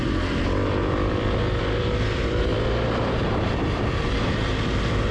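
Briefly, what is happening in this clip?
Kawasaki KLX300's single-cylinder four-stroke engine running under way on dirt single track.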